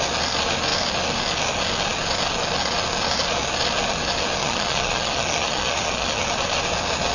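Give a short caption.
Handheld propane torch burning with a steady, even hiss, its flame held against an aluminium soda can.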